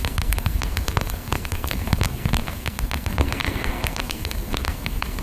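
Plush faux-fur slipper rubbed and brushed against a foam-covered microphone, giving a dense, irregular run of short scratchy crackles.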